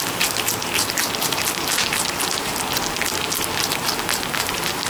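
Pet rabbit chewing leafy salad greens: a rapid, irregular crunching.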